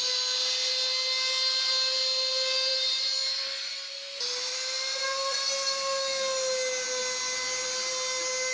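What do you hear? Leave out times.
Electric rotary tool with a small drill bit, its motor whining steadily at high pitch as it bores holes through the plastic back cover of an old TV, dipping briefly in pitch a few times as the bit bites.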